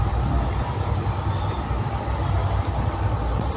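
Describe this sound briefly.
Steady low background rumble.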